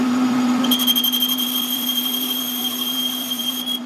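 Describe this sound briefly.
Metal lathe running with a gear turning in its chuck while a boring bar works inside the bore.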